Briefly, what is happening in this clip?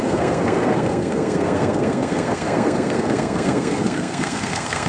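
Truck-mounted rotary snow blower running under load, its engine working as the spinning auger chews through deep snow and blows it out the chute, making a steady rushing, churning noise.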